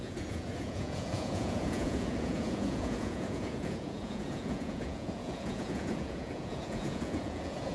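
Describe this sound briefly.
Freight train of tank cars, an autorack and covered hoppers rolling past close by: a steady rumble and clatter of steel wheels on the rails.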